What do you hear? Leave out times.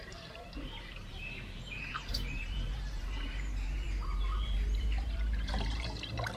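Small birds chirping over a steady low rumble, with water splashing and squelching as washed goat tripe is squeezed by hand in a clay pot of water.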